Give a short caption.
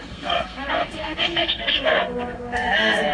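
Battery-powered walking Sven reindeer plush toy playing its recorded reindeer noises as it walks.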